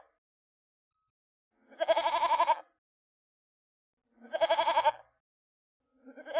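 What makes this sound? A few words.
goat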